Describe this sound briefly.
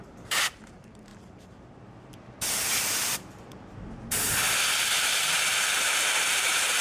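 Dual-action gravity-feed airbrush spraying paint with a steady hiss of air. After a few light handling clicks, it gives one short burst.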